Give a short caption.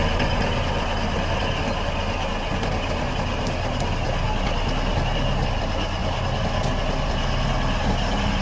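Komatsu D155A bulldozer's diesel engine running steadily while the machine works its tracks.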